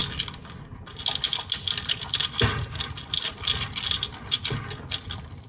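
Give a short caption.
An Australian Shepherd eating from a plastic slow-feeder bowl.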